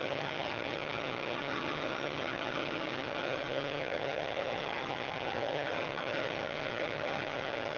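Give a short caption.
Handheld hair dryer running steadily on high, blowing through long hair wrapped on a round brush: an even rush of air over a faint steady motor hum.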